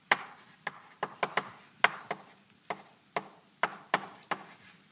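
Chalk tapping on a blackboard as words are written: a faint, irregular string of short sharp clicks, about two a second.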